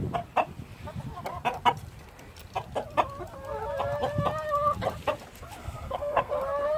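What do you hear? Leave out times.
A flock of chickens clucking in many short, sharp notes.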